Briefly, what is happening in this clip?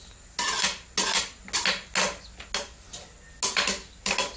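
A metal ladle clinking and scraping against a large metal cooking pot while thick grated-carrot halwa is stirred and scooped.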